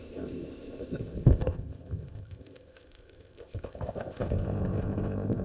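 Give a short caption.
Underwater bubbling rumble from a diver's exhaled air.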